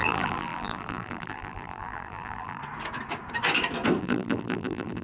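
Metal clanks and knocks as the side gates of a light truck's cargo bed are unlatched and let down, with one sharp knock near the end. A rush of passing highway traffic swells near the start.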